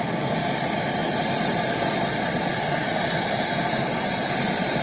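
Handheld gas-canister brazing torch burning with a steady hiss of flame, heating a copper filter drier joint during brazing of a deep freezer's refrigerant line.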